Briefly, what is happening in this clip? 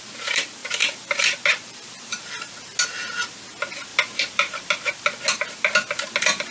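Metal palette knife clicking and scraping against an art board as it spreads cold wax medium over torn mulberry paper, pressing the edges down and working out the bubbles.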